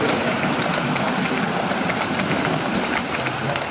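Model railway train of maroon coaches running past on the track: a steady rumble of wheels on rail, with light clicks from the rail joints.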